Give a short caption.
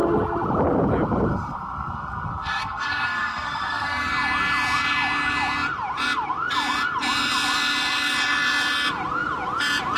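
A diesel freight train passing close by.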